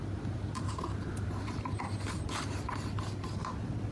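Wooden stir stick scraping and tapping acrylic paint out of a plastic cup: faint, scattered small scrapes and clicks.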